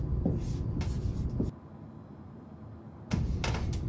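Dry-erase marker writing on a whiteboard: short scratchy strokes with a couple of brief squeaks. The sound drops out for about a second and a half in the middle, then the strokes resume.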